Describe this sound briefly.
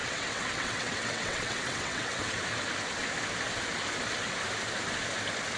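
Water rushing steadily, a continuous even roar of falling or flowing water.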